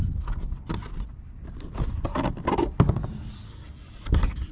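Cardboard box and plastic wrap being handled: irregular rustling and scraping with a few dull thumps, the loudest about three seconds in and again near the end.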